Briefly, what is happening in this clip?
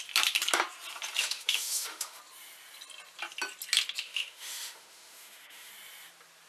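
Kitchen clatter of dishes and cutlery being handled, with sharp, irregular clinks of a bowl and spoon scattered throughout.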